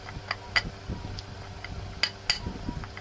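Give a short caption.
Rolling pin tapping and clicking against a rolling board as dough is rolled out: irregular small knocks.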